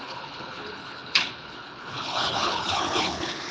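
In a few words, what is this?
hailstorm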